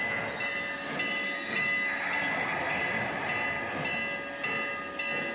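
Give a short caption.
Lionel Vision Line O-scale model of a Norfolk & Western Class A steam locomotive running with its train: a steady rolling rumble of wheels on track, overlaid with several steady high tones that break off and return.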